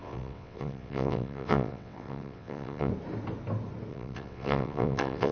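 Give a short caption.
Braided stainless steel flexible shower hoses being handled while a hose nut is threaded by hand onto a metal pipe fitting: irregular clicks, knocks and the rubbing of the braided hose.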